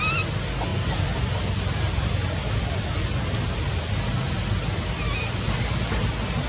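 Steady outdoor background noise with two short, high calls: one under half a second in and a fainter one about five and a half seconds in.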